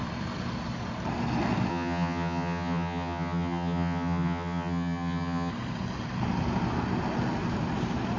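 Fire truck engine running steadily, a low even hum.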